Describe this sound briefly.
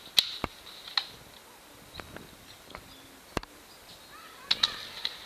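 Irregular sharp clacks and knocks of scooter and skateboard wheels and decks striking concrete.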